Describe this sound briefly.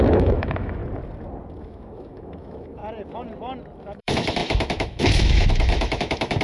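Air-dropped munitions exploding on a ground target.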